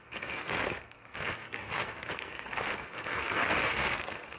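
White plastic courier mailer bag being pulled open and crinkled by hand: uneven rustling and crackling, loudest about three and a half seconds in.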